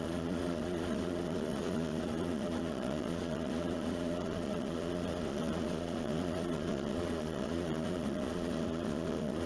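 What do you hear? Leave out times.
Steady road and engine noise heard inside a car's cabin while driving at an even speed on asphalt: a continuous low rumble of tyres and engine that stays level throughout.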